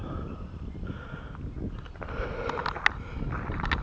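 Wind rumbling on a handheld camera's microphone, with a few sharp handling clicks and rustles in the second half as the camera is turned around.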